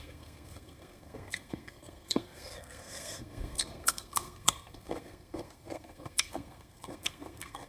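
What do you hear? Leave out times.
Close-up mouth sounds of eating.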